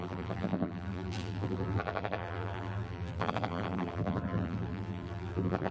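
Repeated bursts of rapid machine-gun fire from a warship's deck at night, firing tracers over the water at attacking sea drones, over a steady low hum.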